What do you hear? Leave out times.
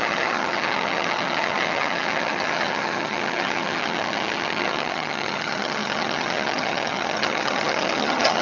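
Ford 950 tractor's four-cylinder gas engine running steadily as the tractor is driven.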